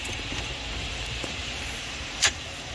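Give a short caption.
Scattered clicks and small knocks of hand tools and parts. A driver on a flexible shaft extension works the metal bracket bolts of a head unit in a car dash, and a screwdriver and trim parts are handled.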